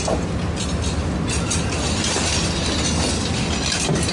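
Several ceremonial swords being slid back into their scabbards on the command to return swords: a scattered series of metallic scrapes and clinks from different men, the sharpest near the end.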